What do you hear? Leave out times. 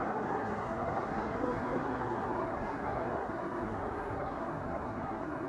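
Steady traffic noise from a busy city street, an even wash of passing vehicles.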